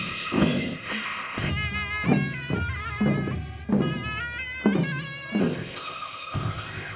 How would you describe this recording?
Leh - Ladak - Inde, Procession sur les hauteurs de la ville, Fostex FR2 + AudioTechnica AT825